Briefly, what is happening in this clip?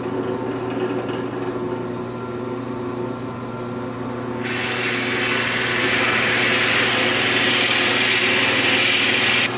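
Drill press motor starting and running with a steady hum.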